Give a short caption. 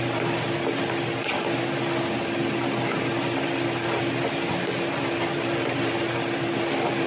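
Kitchen knife slicing through a tomato on a plastic cutting board, the blade knocking the board at irregular intervals. Under it runs a steady mechanical hum with a low drone, most likely construction machinery.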